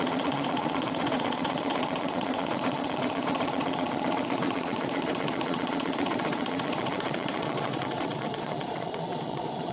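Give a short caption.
Model horizontal steam engine running on live steam, with a loud hiss of steam escaping around its leaking steam chest, whose cover bolts have stripped threads.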